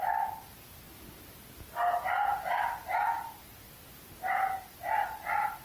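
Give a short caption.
A small dog yapping in three quick runs of three to five high yaps.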